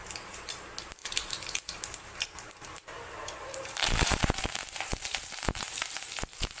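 Hot cooking oil in a kadai ticking and popping lightly. About three and a half seconds in, fresh curry leaves are dropped in and spatter and crackle loudly in the oil.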